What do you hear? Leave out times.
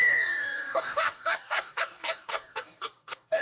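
A cat hisses and gives a short falling yowl as the two cats clash.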